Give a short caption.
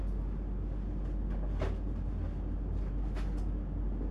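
Steady low machine hum, with about four light clicks or knocks spaced through it.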